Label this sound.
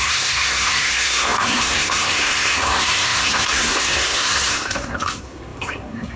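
water tap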